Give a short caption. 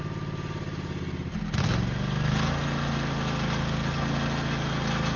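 2003 John Deere X485 garden tractor's 25-horsepower liquid-cooled, fuel-injected Kawasaki V-twin engine, just started and running steadily.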